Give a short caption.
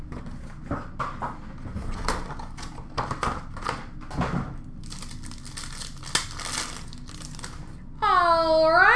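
A sealed trading-card box being unwrapped and opened by hand: wrapper crinkling and tearing, cardboard lid and packaging rustling, in irregular bursts of crackles and clicks.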